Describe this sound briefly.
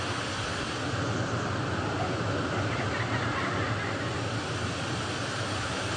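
Steady rushing of a small waterfall and river cascade, with a few short splashes.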